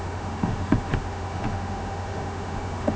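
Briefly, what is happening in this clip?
Steady low mains-type hum and hiss from the recording microphone.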